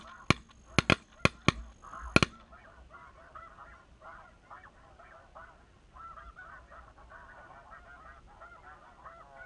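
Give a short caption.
A constant chorus of snow goose honks.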